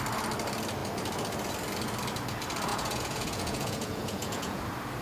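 Rapid mechanical clicking over a steady low hum.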